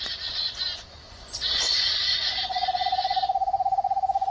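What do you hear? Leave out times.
Birdsong.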